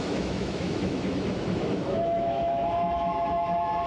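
Disneyland Railroad passenger train rolling along its track with a steady running clatter. About halfway through, a chord of several high, steady tones comes in and holds for a few seconds, and another starts near the end.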